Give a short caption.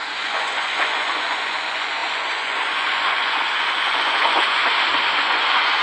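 Recorded thunderstorm ambience from a smart-light app, mostly steady rain hiss, played through a smartphone's small speaker and slowly growing louder.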